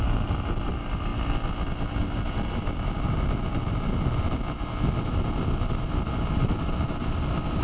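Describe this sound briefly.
Honda XR150L's single-cylinder engine running steadily at high speed, held near 60 mph, under heavy wind noise on the microphone.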